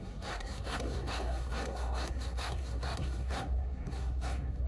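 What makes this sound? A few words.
hand saw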